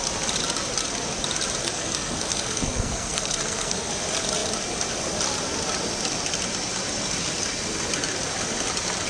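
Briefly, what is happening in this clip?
LEGO Great Ball Contraption modules running: small electric motors and plastic gears whirring, with steady dense clicking and clattering of plastic balls through the lifts and chutes, over the background chatter of a crowd in a large hall.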